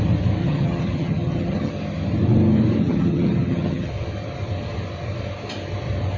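A low, wavering rumble that swells and fades, with a single faint click near the end.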